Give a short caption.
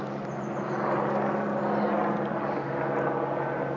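Helicopter flying over.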